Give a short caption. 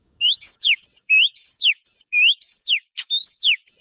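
Oriental magpie-robin (kacer) singing.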